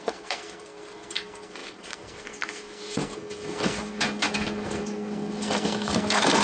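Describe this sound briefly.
Kitchen handling noises around a refrigerator-freezer.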